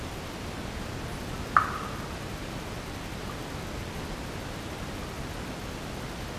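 A steady, even hiss of noise, with a single water drop plinking into a cave pool a little under two seconds in, a short ringing note that dies away quickly.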